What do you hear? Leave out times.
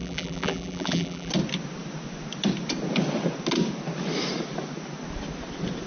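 Hands working on a van's dashboard and steering column area.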